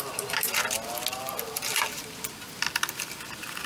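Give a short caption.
Irregular clicks, taps and clatter as the plastic housing, wiring connectors and parts of a disassembled Ninja OP301 pressure cooker/air fryer are handled and shifted.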